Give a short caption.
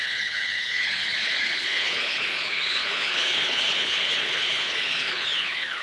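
Blizzard wind.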